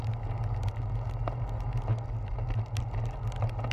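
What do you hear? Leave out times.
Bicycle riding through heavy rain, heard through a handlebar-mounted GoPro's waterproof housing: a steady low rumble of the ride, with many sharp ticks of raindrops striking the housing.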